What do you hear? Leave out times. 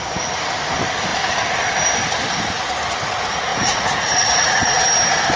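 Heritage diesel locomotive hauling a passenger train past, the rumble of engine and train growing louder as it approaches.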